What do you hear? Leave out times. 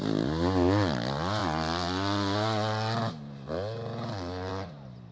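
Factory Yamaha YZ250F 250cc four-stroke single-cylinder motocross bike revving hard through the gears. The engine pitch climbs, cuts at each shift and drops again, over and over. It grows loud on close passes and fades as the bike rides away.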